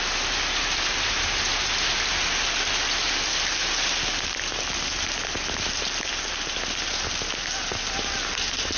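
Heavy rain pouring onto a flooded street: a steady hiss, with sharp taps of nearby drops that come more often from about halfway through.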